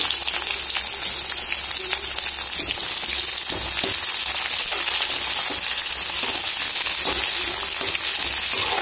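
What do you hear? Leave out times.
Sliced onions frying in hot oil in a kadai: a steady, high sizzle, with a metal spoon scraping and tapping the pan as they are stirred.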